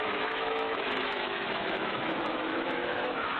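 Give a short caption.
Late model race cars running laps on an oval track, engines loud and steady, their pitch rising and falling again and again as the cars accelerate and pass.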